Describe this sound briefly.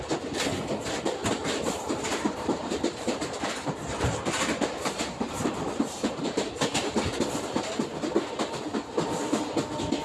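Passenger train running at about 75–80 km/h, heard from on board: a steady rumble of the wheels on the rails with frequent irregular clacks over the rail joints.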